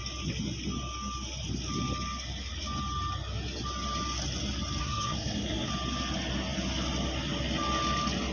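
Diesel road rollers running on fresh asphalt: a steady low engine rumble under a single-pitched reversing alarm that beeps about once a second, pausing once near the end.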